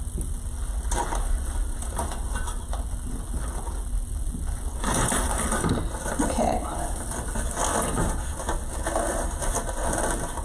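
Burlap deco mesh rustling and crackling under hands as a sign is worked through it, in scattered bursts, the loudest about four and a half seconds in, over a low steady hum.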